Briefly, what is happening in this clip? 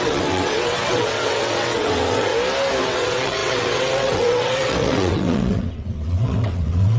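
Supercharged engine of an old Holden sedan held at high revs through a smoky burnout.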